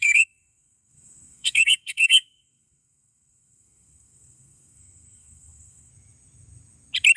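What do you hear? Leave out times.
Sooty-headed bulbul (kutilang) calling.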